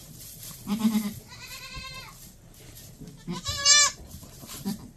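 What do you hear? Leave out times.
A doe goat and her newborn twin kids bleating on and off. The calls are a dozen or so high, quavering bleats and short low calls, the doe talking to her kids for the first time.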